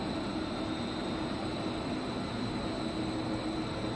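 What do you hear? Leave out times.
PVC foam board extrusion line running: a steady mechanical hum and whir from its electric motors, screw feeder and extruder, with a thin steady high whine over it.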